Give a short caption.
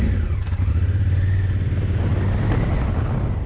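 Motorcycle engine running with road and wind rumble while riding.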